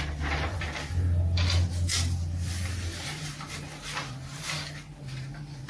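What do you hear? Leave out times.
A sheet of paper rustling and creasing as it is handled and folded on a tabletop, in short scattered crackles.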